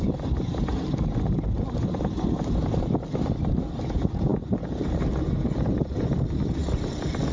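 A vehicle engine running steadily with a low rumble, with wind buffeting the microphone.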